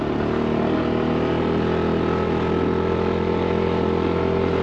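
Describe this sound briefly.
Motorbike engine working hard up a steep hill, holding a steady, strained note under full load.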